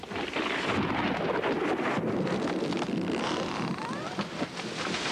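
Thunder cracking suddenly and rolling on as a long, dense rumble, with wind.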